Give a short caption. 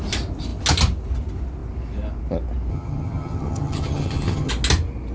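Boat's inboard engines idling with a steady low rumble.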